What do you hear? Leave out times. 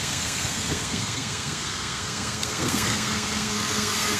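Steady rumbling roar of a distant jet airliner climbing away after takeoff.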